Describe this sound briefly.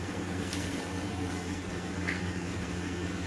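Steady low hum of a kitchen exhaust fan, with a long ladle clicking a few times against a large aluminium pot as the dal is stirred.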